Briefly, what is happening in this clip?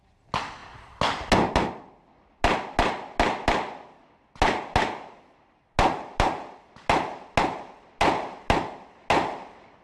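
Pistol shots fired in rapid strings of two to four, over and over, with short pauses between the strings as the shooter changes position during a practical shooting stage.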